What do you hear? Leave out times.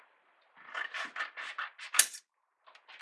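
Scissors snipping the corners off a sheet of heavy 140 lb cold-press watercolour paper.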